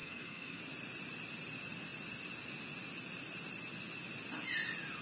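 A steady chorus of night insects such as crickets, chirring in high, even bands. A little under four and a half seconds in, a short high cry slides downward over it.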